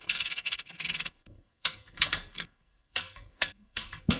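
Ratchet wrench clicking in quick runs as nuts are run down on the intake boot mounting studs of a two-stroke snowmobile engine, followed by a few shorter sets of clicks and clacks.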